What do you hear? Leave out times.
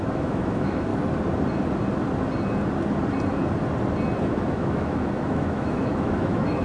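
Steady road and running noise heard from inside a moving car pacing a freight train led by an EMD SD40-2 diesel locomotive.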